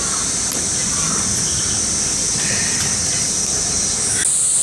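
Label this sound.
cicada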